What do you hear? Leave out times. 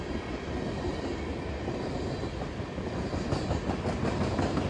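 A long freight train's cars rolling past close by, a steady loud noise of steel wheels on the rails that swells and eases as the cars go by.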